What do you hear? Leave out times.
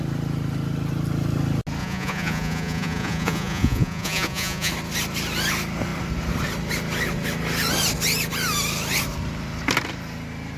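Pressure washer running, its spray gun with a foam cannon hissing as it sprays soap, over a steady motor hum. The sound comes in several cut-together stretches with a few clicks.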